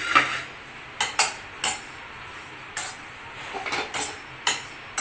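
Metal spatula knocking and scraping against a large kadai as bread cubes are stirred and lightly toasted in it: about ten sharp, irregular clinks, the loudest near the start.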